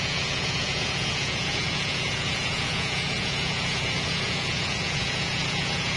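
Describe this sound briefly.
Stationary engine driving a belt pulley, running steadily with a continuous low drone and hiss.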